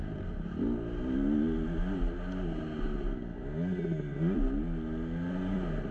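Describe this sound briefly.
Kawasaki 250 KX-F four-stroke single-cylinder motocross engine heard from on the bike, revving hard and dropping back again and again as the rider accelerates, shifts and rolls off.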